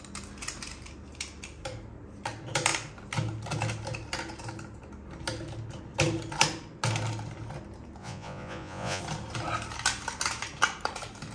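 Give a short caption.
Toy packaging and plastic toy parts being handled and unpacked by hand: irregular sharp clicks, taps and rustles, some close together and some spaced out.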